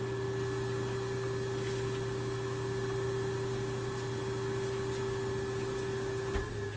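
Steady electrical hum with a higher tone over it from a rebuilt vintage General Electric three-phase motor on test run, fed by a rotary phase converter; the owner calls the motor really quiet and puts the hum down to the phase converter. About six seconds in there is a click, and the hum drops away.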